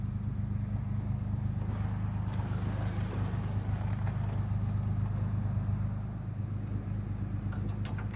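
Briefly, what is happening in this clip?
A vehicle engine idling steadily.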